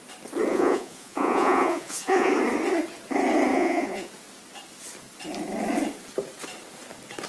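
Five-week-old puppies growling in play as they wrestle: five short, rough growls in quick succession, then one more after a pause of about a second.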